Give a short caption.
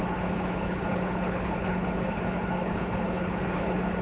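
An engine idling: a steady, even hum that holds one low pitch throughout.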